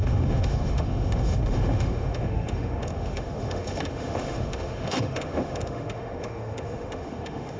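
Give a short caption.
Inside a parked car's cabin, passengers climbing into the back seat.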